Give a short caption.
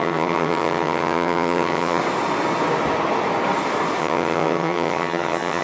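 Hydraulic system of a 1:8-scale RC Caterpillar 349E excavator running steadily as the arm swings and the bucket dumps earth into a truck bed, under a constant dense background din.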